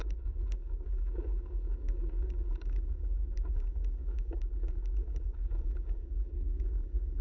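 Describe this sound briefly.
Steady low rumble of wind and ride vibration picked up by a handlebar-mounted camera as a bicycle rolls along a gravel path, with scattered light ticks and crunches from the tyres over stones.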